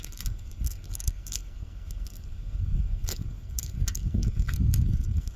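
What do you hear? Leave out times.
Cast net being lifted and shaken by hand, its weighted bottom edge clinking and rattling in irregular sharp ticks over a low rumble.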